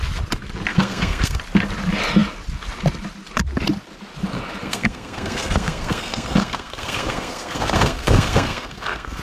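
Gloved hands and body scraping and gripping on a tree trunk's bark during a climb, with scattered knocks and clicks, rustling, and low handling rumbles on the mounted camera's microphone.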